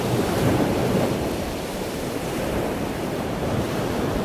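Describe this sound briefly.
Wind buffeting the microphone over the wash of the sea, in uneven swelling gusts.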